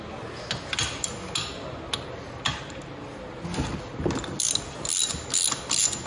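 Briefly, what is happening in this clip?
Ratchet wrench with a 17 mm socket loosening a valve cover on a small 125cc engine. Scattered clicks and metal taps.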